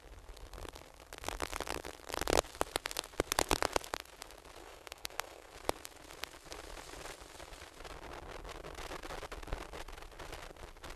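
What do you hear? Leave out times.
Rushing wind noise on the microphone of a camera moving alongside the track, with scattered clicks.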